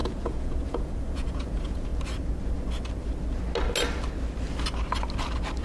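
A spoon stirring yeast and very warm water in a small cup: soft scraping and light clicks, with two sharper clicks close together about four seconds in.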